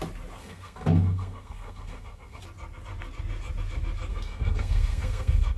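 Labrador mother dog panting rapidly while her newborn puppies nurse, the panting growing louder from about halfway through; a single sharp thump about half a second in.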